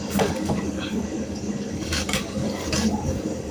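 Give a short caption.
Stainless-steel plates and bowls clinking and scraping at a meal table as food is served and eaten, a handful of sharp clinks spread through the moment.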